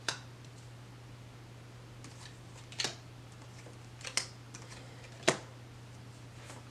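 Tarot cards being laid down and snapped onto a table: about half a dozen sharp snaps and taps at irregular intervals over a steady low hum.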